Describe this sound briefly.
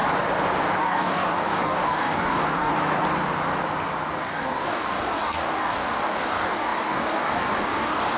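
Steady roar of distant road traffic.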